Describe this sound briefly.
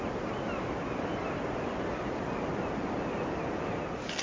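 Steady rush of sea waves and wind buffeting the microphone, an even low wash.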